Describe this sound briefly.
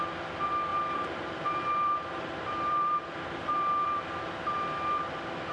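Backup alarm of a reversing bottom-unloading (flow boy) asphalt truck, beeping at an even rate over diesel engines running.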